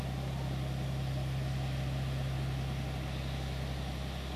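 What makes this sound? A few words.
engine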